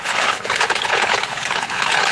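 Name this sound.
food packaging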